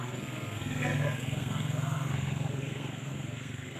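People chatting in the background over a steady low engine hum with a fast pulse to it, which swells in the middle and eases off near the end.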